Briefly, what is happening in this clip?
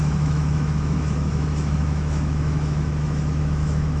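A motor running at constant speed: a steady low engine hum that fades slowly.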